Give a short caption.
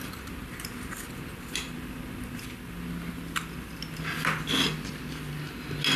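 Scattered small clicks and taps as a tiny screwdriver, small screws and the parts of a 1/28-scale RC drift car chassis are handled during assembly.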